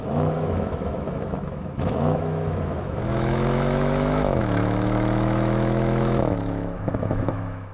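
Audi RS6 Avant Performance's 4.0-litre twin-turbo V8 heard at the exhaust, accelerating: a couple of short rises in pitch, then a long pull that drops once at a quick upshift and climbs again before letting off near the end. The exhaust note is fairly subdued, which the host blames on the gasoline particulate filter (GPF).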